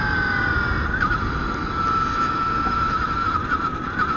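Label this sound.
electric motorcycle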